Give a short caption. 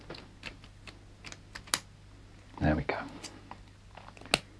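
Small metallic clicks and scrapes of a pick tool being worked in the keyway of a small dimple-keyed TSA padlock, an attempt to rake it open. The clicks come irregularly throughout.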